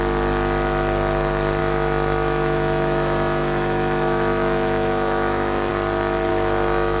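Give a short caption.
A faint, steady electrical hum and buzz made of several held tones, with a high whine that pulses evenly throughout.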